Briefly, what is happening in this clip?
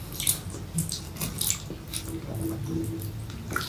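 Fingers mixing and mashing wet, starchy rice on steel plates: quiet squelching with scattered light clicks and taps.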